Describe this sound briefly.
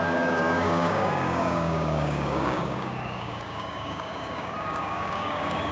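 Several speedway sidecar outfits' engines racing on a dirt oval, their pitch rising and falling repeatedly as they accelerate and back off.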